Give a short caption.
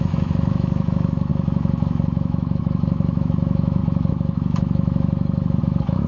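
Junak M11 Cafe motorcycle's single-cylinder four-stroke engine heard from the saddle while riding.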